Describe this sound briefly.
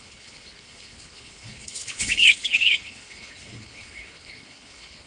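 A short burst of high chirps from red-whiskered bulbuls at the nest.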